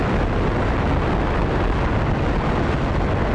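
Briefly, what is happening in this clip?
J-2X liquid-hydrogen/liquid-oxygen rocket engine firing steadily on a test stand during a hot-fire test: a loud, even, rushing noise, heaviest in the deep low end, with no change in level.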